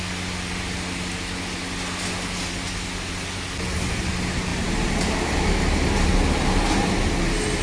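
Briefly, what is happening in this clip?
Steady low motor hum.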